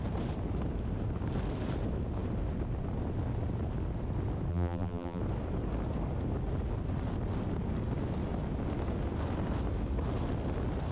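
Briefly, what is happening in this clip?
Steady wind and tyre noise from a car driving on a wet expressway in the rain, with wind buffeting the microphone.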